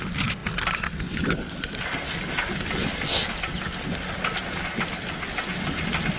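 Wind buffeting the microphone over a steady low rumble, with frequent short clicks and rattles from an old bicycle rolling over a rutted, muddy dirt road.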